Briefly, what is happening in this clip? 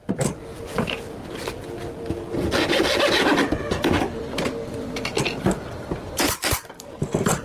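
Pallet-wood basket and thin wooden band handled and fitted by hand: scattered sharp wooden clicks and knocks, often in pairs.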